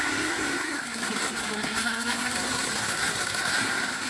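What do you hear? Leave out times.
Eachine Wizard X220 quadcopter's brushless motors and propellers whining, the pitch swooping up and down with throttle.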